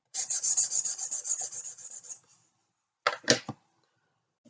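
Marker pen scribbling on paper in rapid back-and-forth shading strokes for about two seconds, followed by two short scratches near the end.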